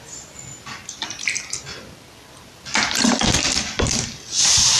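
Hands working a crumbly, stiff semolina-and-flour dough in a plastic bowl: faint at first, then a quick run of clicks and knocks about two and a half seconds in and a soft rubbing rustle near the end.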